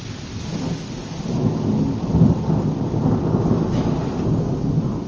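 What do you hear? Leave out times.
Thunderstorm.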